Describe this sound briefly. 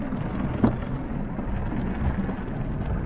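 Rumbling wind noise on the microphone with scattered clicks and knocks.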